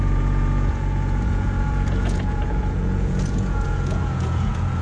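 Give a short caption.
Kubota B2601 compact tractor's three-cylinder diesel engine running under load, its note shifting a couple of times.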